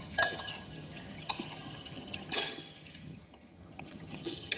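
Metal spoon clinking against a ceramic plate while scooping rice and soup: a handful of separate short clinks, some ringing briefly, the loudest about two and a half seconds in.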